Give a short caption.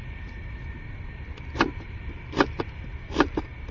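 Knife chopping vegetables (onion and potato) on a cutting board.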